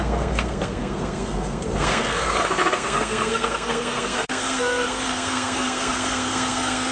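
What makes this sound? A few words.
blender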